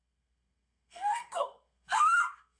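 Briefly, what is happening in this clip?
A young woman's high-pitched excited squeals.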